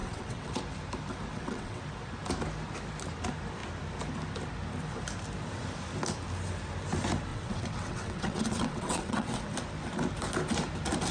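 Small scissors snipping and scraping through packing tape along a cardboard box seam: scattered clicks and crackles that come faster near the end.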